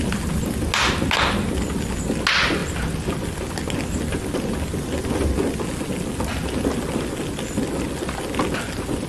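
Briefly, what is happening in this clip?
Steady rain outside a window together with a crackling fireplace fire: a constant low rushing noise.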